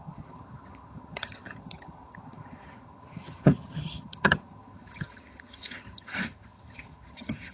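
Hands rubbing sauce into a raw whole chicken: soft wet squelching and handling clicks, with two sharp knocks a little before the middle.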